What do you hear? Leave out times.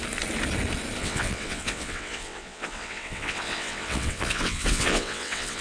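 Mountain bike riding down a dirt singletrack: tyres rolling over dirt and stones, with the bike knocking and rattling over bumps and wind rushing on the microphone.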